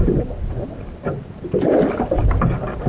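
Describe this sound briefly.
Splashing as a largemouth bass is scooped into a landing net beside a boat.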